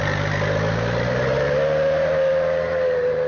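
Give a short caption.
Mitsubishi Canter light truck's diesel engine labouring under load through deep mud.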